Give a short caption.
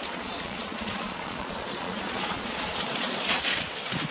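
Charcoal under a rotisserie of pork sizzling and crackling as fat drips onto the hot coals.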